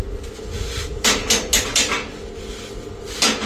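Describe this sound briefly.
Metal hammer tapping on steel window-grille bars held in a jig.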